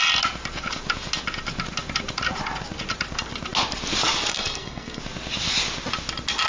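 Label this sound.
bolts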